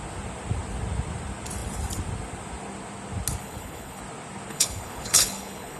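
A few brief, light clinks, the loudest about five seconds in, over a steady low hum and hiss.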